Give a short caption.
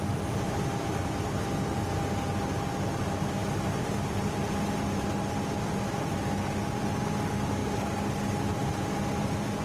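Władimirec T-25 tractor's two-cylinder air-cooled diesel running steadily under load, together with a Bizon Z020 trailed combine harvester working as it cuts wheat. There is a steady high whine over the engine's drone.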